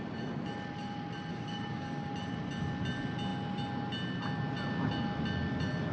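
Passenger train running on the rails: a steady rumble with a held high whine over it.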